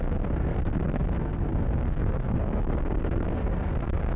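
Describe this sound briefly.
Wind buffeting the microphone of a moving motorcycle as a steady roar, with the engine running faintly underneath.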